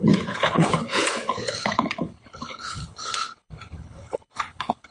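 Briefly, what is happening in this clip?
Hands working in a truck's engine bay: irregular clinks, taps and rustles as tools and metal parts are handled.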